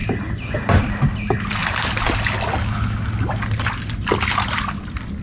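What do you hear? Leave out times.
A hooked bream splashing and thrashing at the water's surface as it is reeled in.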